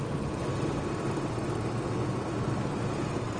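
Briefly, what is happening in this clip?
2001 GMC Sonoma pickup's engine idling steadily, heard up close with the hood open.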